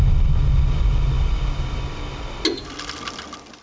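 A low steady drone of the show's title-card transition sound, with a brief whoosh about three quarters of the way through. It fades out to nothing near the end.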